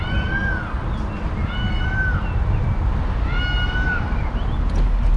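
An animal calling three times, each call a short meow-like cry that rises and falls in pitch, over a steady low wind and road rumble.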